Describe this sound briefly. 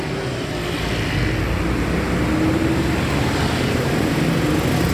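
Bus diesel engine running steadily with a low rumble, amid the general noise of a bus terminal.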